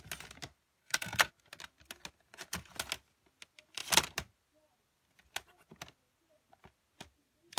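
Plastic CD cases clicking and clattering against each other as they are flipped through in a plastic crate: irregular clicks, with louder clacks about a second in and midway.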